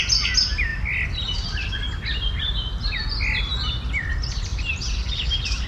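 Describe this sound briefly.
Several songbirds singing and calling at once.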